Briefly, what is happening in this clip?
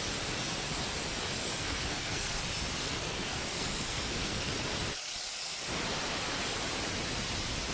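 Handheld electric angle grinder with an abrasive disc grinding rust off a steel scooter muffler, stripping it to bare metal for restoration. The steady, loud grinding hiss dips briefly a few times along the way.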